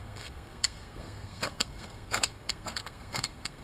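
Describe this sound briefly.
Sharp crackling clicks as paper and kindling are being lit for a campfire.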